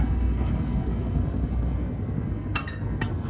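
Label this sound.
tyre bar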